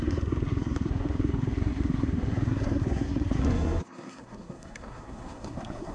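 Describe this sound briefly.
Dirt bike engine running at a steady speed while riding a trail.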